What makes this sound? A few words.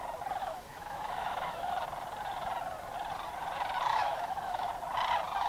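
sandhill crane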